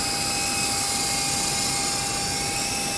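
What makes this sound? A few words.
RC helicopter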